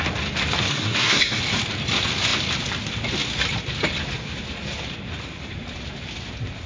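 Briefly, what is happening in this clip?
Automatic car wash heard from inside the car: water spray and wash equipment drumming on the car's body, a steady rushing with many small knocks.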